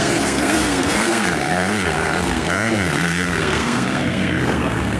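Motocross dirt bike engines revving on the track, their pitch rising and falling about once a second as the throttle opens and closes through the corners, with other bikes droning underneath.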